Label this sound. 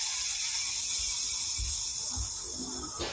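hiss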